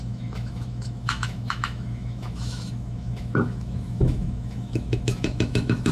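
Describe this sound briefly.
Light clicks and taps of a plastic measuring spoon against an opened can of baking powder while a teaspoon is scooped out and levelled.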